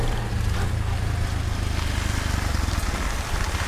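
Auto-rickshaw (tuk-tuk) engine running steadily on the move, heard from the passenger seat with rushing wind and road rumble.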